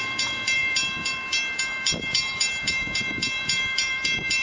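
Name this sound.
crossing bell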